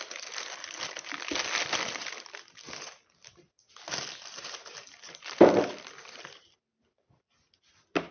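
Paper burger wrapper crinkling in bursts as it is unwrapped and handled, with a louder thump about five and a half seconds in. A short sharp sound comes near the end.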